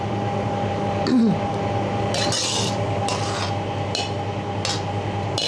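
Metal ladle scraping the inside of a stainless steel wok in repeated short strokes, about one a second, as stir-fried vegetables are served out onto a plate. A steady hum runs underneath.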